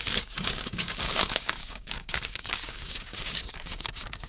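Sheets of paper and envelopes rustling and crinkling as they are handled and leafed through by hand, an uneven run of crackles and scrapes.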